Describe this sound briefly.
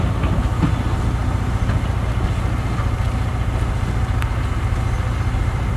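Heavy diesel machinery engine running steadily.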